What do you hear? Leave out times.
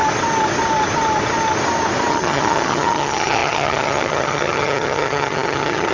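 Big RC truck's onboard sound system playing a loud simulated truck engine with a turbo whistle.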